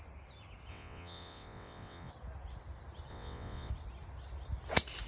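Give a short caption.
Golf clubs striking balls: five sharp, separate hits spread out, the first a driver off the tee and one a shot out of a sand bunker.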